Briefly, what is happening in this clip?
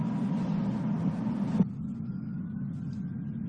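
Steady low rumble of city background sound, with a faint siren wailing slowly up and down in the distance.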